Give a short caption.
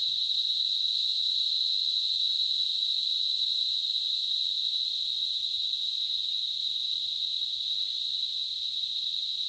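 Cicadas calling in chorus: a steady, unbroken high-pitched drone.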